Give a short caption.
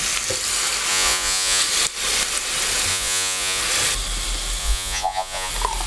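Sliced pork sizzling on a round Korean BBQ grill plate over a portable gas stove.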